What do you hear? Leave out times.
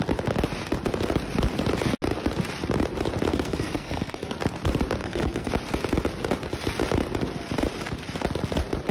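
Fireworks display, aerial shells bursting in a rapid, unbroken barrage of bangs and crackling.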